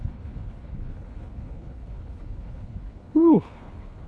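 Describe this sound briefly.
Traxxas two-wheel-drive electric RC car on a 4S battery speeding away on a high-speed run.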